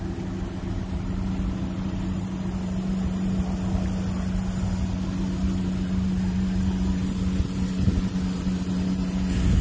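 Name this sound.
car engine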